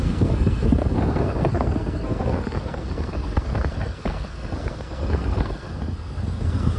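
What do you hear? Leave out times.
Street traffic noise.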